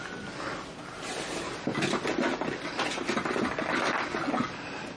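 Small glass perfume bottles handled and clutched together, giving a run of light clicks, knocks and rustling from about two seconds in, busiest around four seconds.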